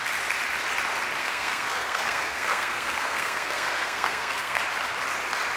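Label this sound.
applause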